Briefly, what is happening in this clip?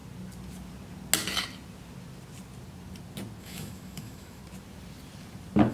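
Metal spatula scraping and clicking against buttercream and the cake board while buttercream is spread around the sides of a cake on a turntable.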